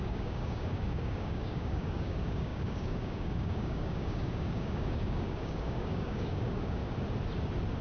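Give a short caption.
Steady roar of a river spilling over a wide causeway weir: an even rush of white water with no breaks.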